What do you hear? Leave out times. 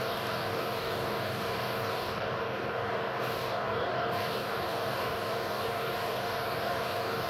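Air compressor running steadily with a constant mechanical hum, under the hiss of a paint spray gun.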